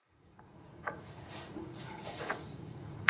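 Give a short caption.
A wooden spoon scraping and knocking rice out of a pan onto a ceramic plate: a few faint ticks.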